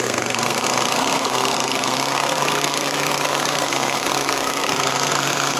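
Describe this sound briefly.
Small carving chainsaw running steadily as it shapes wood, its pitch wavering slightly under load.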